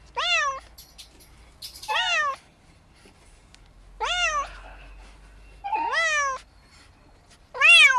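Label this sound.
kitten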